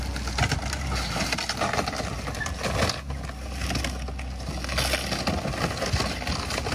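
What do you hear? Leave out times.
A Hyundai HX160L excavator crushing and tearing apart a heap of scrap with its demolition-magnet attachment.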